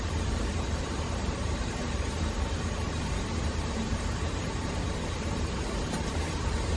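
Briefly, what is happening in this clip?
Steady low room hum, like a running fan.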